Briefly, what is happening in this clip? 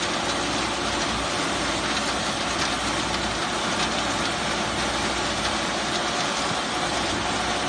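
Small tractor engine running steadily under load while driving a tractor-mounted two-row corn silage harvester that cuts and chops standing corn stalks. The result is a dense, continuous mechanical clatter and rush that does not let up.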